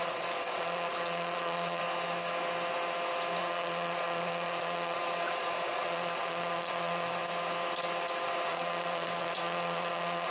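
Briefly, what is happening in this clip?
Scattered small clicks and taps of fingers handling plastic parts and connectors inside an opened laptop case, over a steady low electrical hum.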